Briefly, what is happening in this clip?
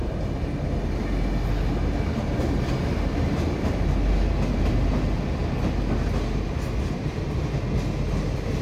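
Freight train of ballast hopper wagons rolling past close by behind a diesel locomotive, wheels clattering over the rail joints with brief high squeals.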